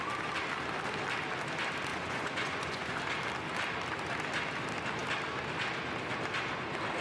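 Audience applauding steadily, a dense run of many overlapping claps.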